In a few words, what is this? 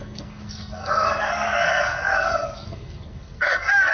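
rooster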